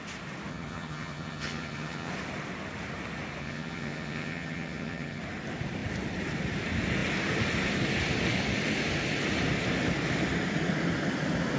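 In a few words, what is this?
ocean surf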